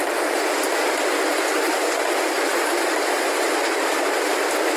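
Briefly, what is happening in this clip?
Heavy rain falling steadily: a dense, even hiss with frequent sharp ticks of drops striking close by.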